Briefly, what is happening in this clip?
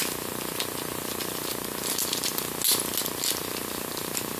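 Gold-tone metal link watch bracelet and its fold-over clasp clicking as they are handled.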